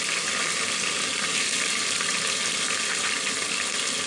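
Chopped onions frying in hot oil in an open aluminium pressure cooker, a steady sizzle with fine crackles.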